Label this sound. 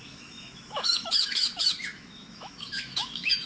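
parakeet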